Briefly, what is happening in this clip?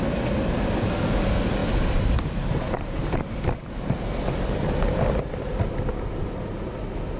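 Steady low rumble of wind on the microphone.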